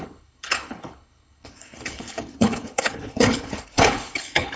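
A wire being pulled free of its plastic retaining clips: scattered plastic clicks and knocks with rustling, a short pause about a second in, then a run of sharp clicks, the loudest two near the end.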